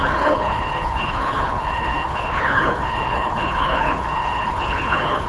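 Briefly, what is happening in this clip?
Delta 3D printer's stepper motors whining in short moves, each move a brief tone that rises and falls in pitch, over a steady high hum; the printer is moving its effector between points during auto-calibration.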